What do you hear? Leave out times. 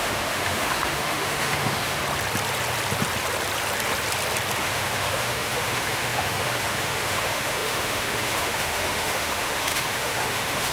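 Steady rush of water flowing in a shallow stream.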